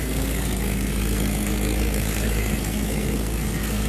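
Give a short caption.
CSV CR8's 6.2-litre LS3 V8, breathing through Kooks headers and a Magnaflow 3-inch exhaust, idling and creeping at low revs.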